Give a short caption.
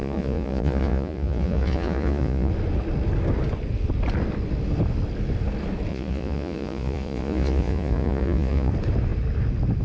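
Wind buffeting a handlebar-mounted GoPro's microphone as a mountain bike rolls fast down a dirt trail: a loud, steady rumble, with scattered clicks and rattles from the bike over the bumps.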